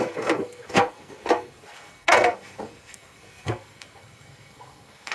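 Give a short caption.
A string of knocks and clatters from things being handled at a cast-iron Ulabrand wood stove.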